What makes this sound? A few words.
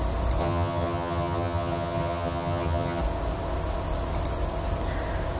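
computer mouse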